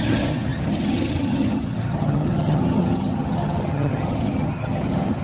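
Modified pickup truck engines revving hard, their pitch rising and falling repeatedly, with several short hissing noises over the top.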